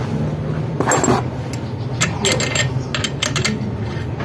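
Sharp metallic clicks and clinks of small engine parts being handled against a bare engine block and crankshaft, with one louder clattering rattle about half a second in and a quick run of clicks after it.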